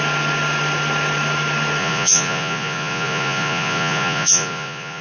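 Nail clippers snipping twice, about two seconds apart, as they trim the excess nail wrap off a fingernail. A steady low hum runs underneath.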